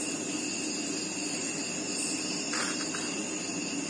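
Steady high-pitched trill of insects in the background, with a couple of faint dry rustles of kolam powder being trickled from the fingers onto the floor about two and a half seconds in.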